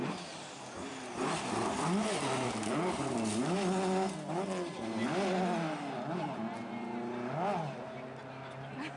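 Race car engine revving hard, its pitch surging up and down about once or twice a second as the throttle is worked through a slide on loose gravel. The surging eases in the last couple of seconds into a steadier note.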